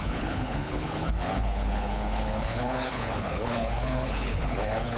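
Enduro dirt bike engines revving hard and unevenly, the pitch rising and falling as riders fight up a steep sandy climb, with a brief knock about a second in.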